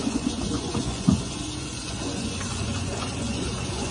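Kitchen tap running steadily into a stainless steel sink while raw pork chops are rinsed under it by hand. A single thump about a second in.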